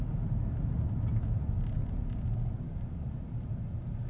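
A car's engine and tyre noise heard from inside the cabin: a steady low rumble as the car rolls along.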